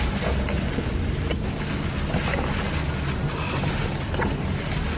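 Steady low rumble with light rustling and a few faint clicks as a towel rubs over a baby monkey's fur.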